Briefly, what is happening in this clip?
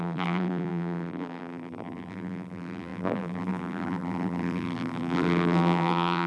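Fiat Uno Turbo's turbocharged four-cylinder engine revving hard through a slalom.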